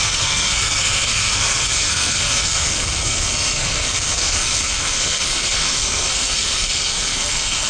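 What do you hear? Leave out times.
Firefly Alpha rocket's first-stage engines during ascent: a low rumble.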